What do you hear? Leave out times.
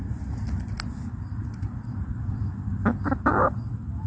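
Chickens clucking.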